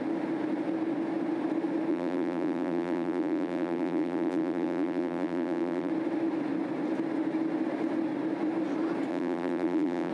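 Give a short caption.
Steady in-flight cabin noise of a Boeing 767-300 airliner: an even drone of jet engines and airflow with a strong, constant low hum.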